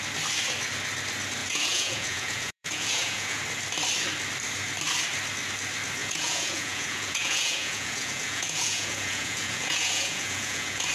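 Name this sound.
spatula stirring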